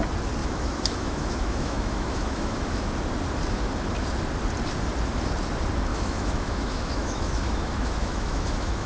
strong wind, beautiful creaking